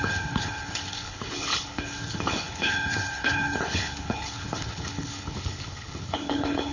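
Wooden spatula stirring and scraping sliced onions, curry leaves and mustard seeds frying in hot oil in a metal pan, over a steady sizzle; the spatula knocks against the pan again and again, several knocks setting the pan ringing briefly. This is the tempering for a curry, with the onions browning.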